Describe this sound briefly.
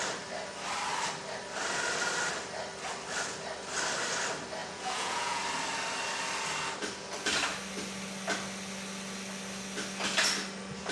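A Filotec automatic load, turn and unload CNC scoring machine cycling printed circuit board panels. Motors whir and the machine gives off short noisy rushes, with a steady hum and a sharp clack in each cycle.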